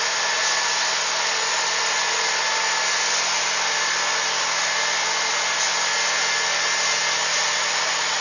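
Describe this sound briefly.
Small DC motors and fans of a homemade hovercraft, four 1.5-volt lift motors plus the rear thrust fan, driven on a 3.7-volt LiPo battery.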